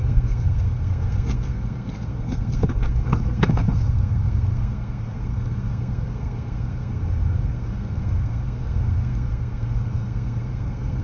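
Propane burner running under a cast iron disco wok, a steady low roar, with a few faint clinks about two and a half to three and a half seconds in.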